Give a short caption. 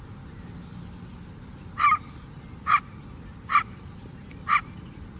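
A coyote barking.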